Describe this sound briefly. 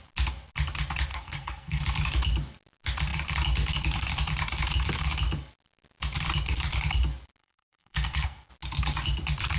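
Typing on a computer keyboard.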